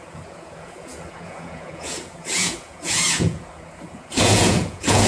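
Cordless drill driving screws into sheetrock, in short bursts of the trigger. About two seconds in come three quick bursts, then a longer one, then a steady whining run from about five seconds in as a screw is driven home.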